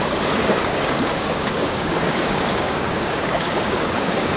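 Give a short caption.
Fast, riffled river current rushing steadily past.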